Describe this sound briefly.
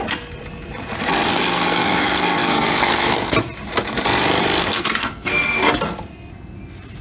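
Programmable pattern sewing machine stitching a label onto a fabric part: a few sharp clicks from the clamp frame.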